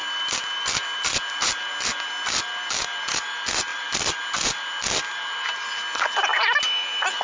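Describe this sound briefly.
Flux-core wire welder stitch-welding sheet metal on a truck fender.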